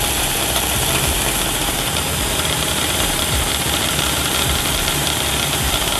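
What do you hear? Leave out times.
Homemade belt sander grinding the edge of a folding knife's handle held against the running belt.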